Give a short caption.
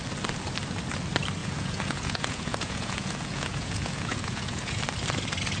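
Heavy rain falling steadily onto a river: a dense, even hiss full of sharp drop ticks.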